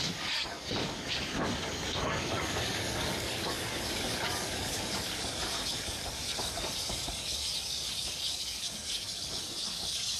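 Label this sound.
steam locomotive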